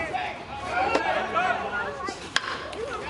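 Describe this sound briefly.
Shouting voices from players and spectators at a baseball game.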